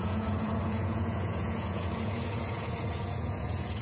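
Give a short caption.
Union Pacific diesel locomotives, a three-engine light move with no cars, passing through a road crossing.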